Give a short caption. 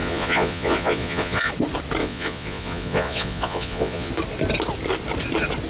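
Close-miked chewing of a chicken salad with crisp lettuce: soft, irregular crunches and wet mouth clicks.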